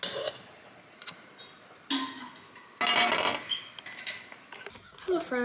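A few scrapes and knocks from a spatula and stainless steel pot of strawberry jam being stirred on the stove. The loudest comes about two and a half seconds in, and a woman starts speaking near the end.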